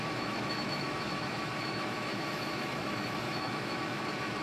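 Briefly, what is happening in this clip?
Metal lathe running steadily with a brass bushing spinning in its chuck.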